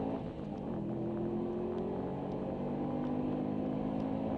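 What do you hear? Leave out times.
2002 Subaru Impreza WRX STI's turbocharged flat-four engine heard from inside the cabin, accelerating through the gears.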